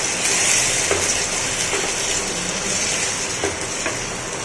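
Chicken curry sizzling steadily in a nonstick pan while a spatula stirs it, with a few faint taps of the spatula on the pan.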